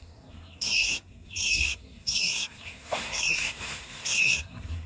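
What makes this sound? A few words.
bird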